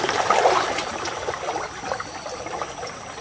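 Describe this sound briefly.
Shallow stream water trickling steadily.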